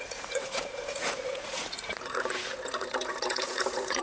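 Filtered water trickling and splashing from a blue squeeze water filter into a metal Fire-Maple cooking pot, growing louder as the pot fills.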